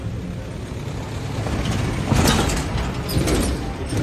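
A truck towing an enclosed cargo trailer passes close by, its engine rumble building, with a burst of rattling and clatter from about two and a half seconds in.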